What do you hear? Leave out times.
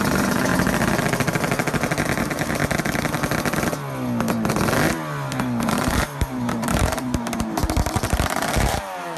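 Suter MMX 500 two-stroke V4 racing engine revved hard in a long series of quick blips, each one a sharp rise in pitch falling back.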